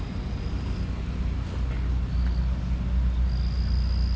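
Steady low outdoor rumble, with a thin, steady high-pitched whine coming in about three seconds in.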